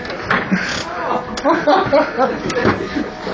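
Indistinct men's voices talking over one another, with some chuckling.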